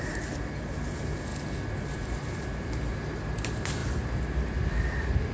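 Outdoor ambience: a low, uneven rumble under a faint steady high whine, with two sharp clicks close together about three seconds in.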